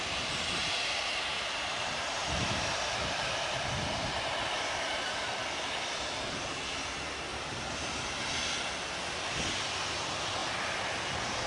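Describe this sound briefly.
Jet engines of a Boeing 737-800 (CFM56-7B turbofans) running steadily as the airliner rolls along the runway before takeoff.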